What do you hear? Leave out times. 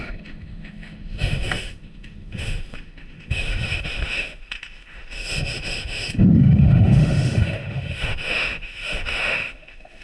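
A scuba diver's exhaled bubbles, heard underwater, gurgling out of the regulator in five loud bursts at uneven intervals. A fainter steady hiss runs between the bursts.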